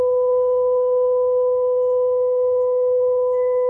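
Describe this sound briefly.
Pure sine-wave test tones at 500 Hz, 1 kHz, 2 kHz, 3 kHz, 4 kHz, 5 kHz and 6 kHz, layered one at a time.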